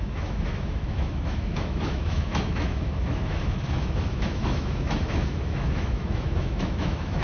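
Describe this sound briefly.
R46 subway train running past the platform: a heavy rumble with quick repeated clicks of steel wheels over rail joints.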